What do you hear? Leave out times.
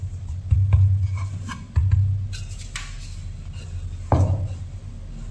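Hands pressing and patting a ball of dough flat on a floured wooden board, with a few dull thumps and light rubbing and clicking.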